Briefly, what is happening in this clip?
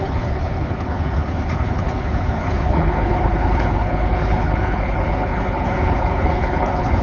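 Scania K94UB bus's rear-mounted diesel engine and ZF Ecomat automatic gearbox heard from inside the cabin while the bus drives, over a steady low road rumble. The engine note rises and falls several times as the bus accelerates and changes speed.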